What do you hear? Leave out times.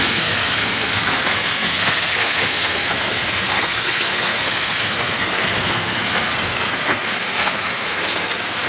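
Steady, even hiss of outdoor winter ambience.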